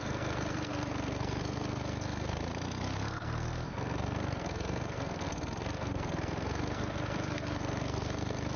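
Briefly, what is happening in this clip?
A few knocks, a short pause.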